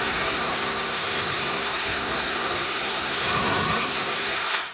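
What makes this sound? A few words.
drill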